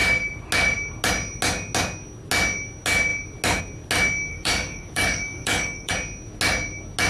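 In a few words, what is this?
hammer and anvil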